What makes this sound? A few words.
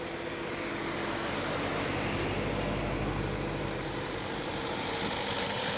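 car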